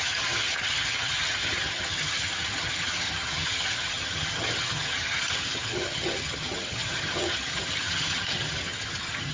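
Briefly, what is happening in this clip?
Chopped onion, green chilli and curry leaves sizzling steadily in hot oil in a metal pan while being stirred with a wooden spatula, with a few sharp clicks as the spatula knocks the pan.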